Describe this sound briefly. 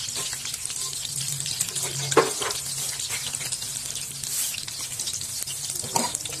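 Vietnamese spring rolls shallow-frying in hot oil in a pan, a steady sizzle. A handful of sharp clicks and pops stand out as the rolls are turned with wooden chopsticks, over a low steady hum.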